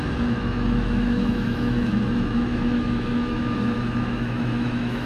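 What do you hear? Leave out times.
Steady mechanical hum of an eight-person pulse gondola's haul rope and terminal machinery, heard from inside the cabin as it moves slowly into the bottom station.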